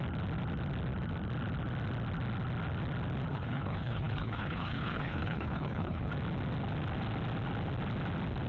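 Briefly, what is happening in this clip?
Motorcycle riding at a steady cruise: engine drone under dense wind and road rush, loud and unchanging.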